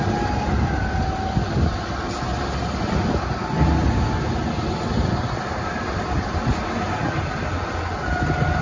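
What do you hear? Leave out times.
Large Toyota 230 diesel forklift's engine running steadily as it lifts and moves a loaded flat-rack.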